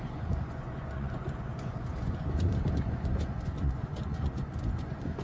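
Pickup truck driving, a steady low rumble of engine and road noise, with a few light clicks on top.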